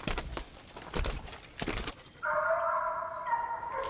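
Footsteps crunching through dry leaves and twigs, then about two and a half seconds in a scent hound starts baying in one long, drawn-out voice that goes on past the end: the hound giving tongue as it works the fox's trail.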